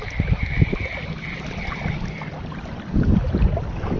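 Wind buffeting the microphone in uneven gusts beside open water, with a stronger gust about three seconds in. A faint pulsing high tone runs under it for the first half.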